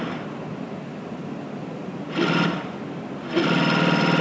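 S-310 double-face cashmere invisible-stitch sewing machine stitching in short runs: one run fades out just at the start, a brief burst comes about two and a half seconds in, and a longer run begins near the end. A faint steady hum lies between the runs.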